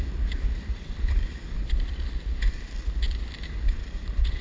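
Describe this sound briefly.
Wind buffeting the camera's microphone while it moves over snow: a low rumble that rises and falls unevenly, with scattered faint clicks.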